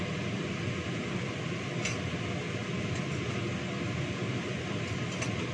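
A steady whooshing background noise, like a running kitchen fan, with a few light clicks of kitchenware against metal bowls from about one and a half seconds in.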